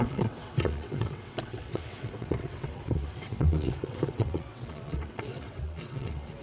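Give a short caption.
Plastic clicks and knocks as a washing machine's pulsator is set onto the gearbox shaft and turned by hand.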